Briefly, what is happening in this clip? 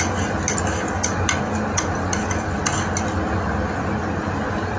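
Irregular light clicks and ticks while drinking from a coffee mug.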